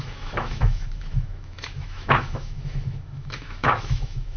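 Pages of a thick hardcover art book being turned by hand: a few short, soft paper rustles.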